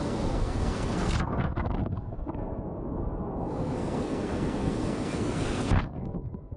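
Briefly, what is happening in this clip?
Whitewater rapid rushing and waves breaking and splashing around a sea kayak and paddle as it runs through the rapid.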